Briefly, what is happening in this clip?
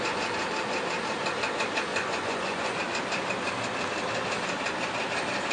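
A machine running steadily, with a fast, even ticking rattle.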